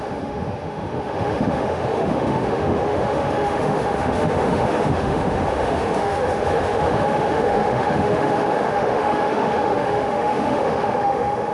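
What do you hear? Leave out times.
Container freight train's wagons rolling past close by.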